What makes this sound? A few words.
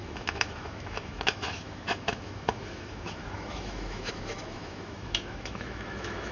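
resistor leads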